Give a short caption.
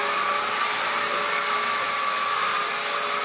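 Walkera V120D02S micro RC helicopter in flight: a steady, high-pitched electric motor whine with the buzz of the small rotors.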